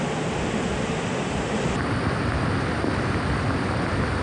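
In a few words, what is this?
floodwater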